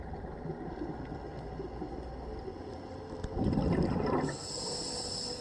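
Scuba diver's regulator breathing underwater: a loud burst of exhaled bubbles about three and a half seconds in, followed by about a second of the hissing inhalation through the regulator, over a steady low underwater rumble.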